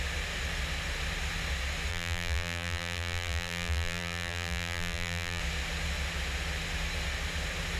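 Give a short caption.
Europa light aircraft's engine and propeller droning steadily in cruise, with a steady low hum under a hiss of airflow on the wing-mounted microphone.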